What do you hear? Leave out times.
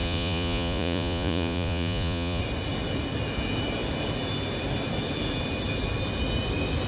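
Antonov An-124-100's four D-18T turbofans running at taxi power: a steady jet rush with a high whine.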